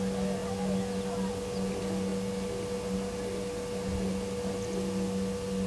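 Steady electrical hum of two constant tones, one low and one higher, over the waterhole's faint ambience. Faint bird calls come in during the first second or so.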